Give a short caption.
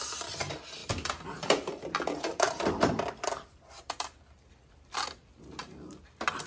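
Broom handle knocking and clattering on stone paving as a puppy grabs and drags the broom.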